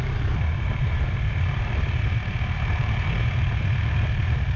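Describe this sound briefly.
Honda motor scooter running along a road, with wind rumbling on the rear-mounted action camera's microphone.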